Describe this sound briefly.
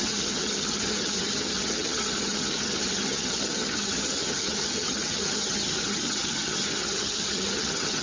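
Rotary tool spinning a silicone rubber wheel against a sterling silver bezel, trimming and smoothing its serrated edge.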